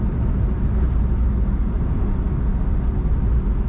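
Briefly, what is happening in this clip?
Steady low rumble of a car driving at speed, heard inside the cabin.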